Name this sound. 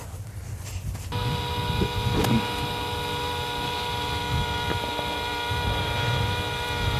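golf cart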